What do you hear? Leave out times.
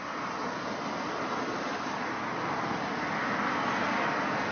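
Steady road-traffic noise with a low, even hum running through it.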